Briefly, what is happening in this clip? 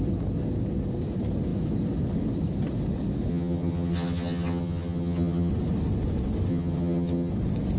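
Airliner cabin noise during landing: a loud, steady rumble of jet engines and rushing air heard from a window seat over the wing, with a few faint knocks.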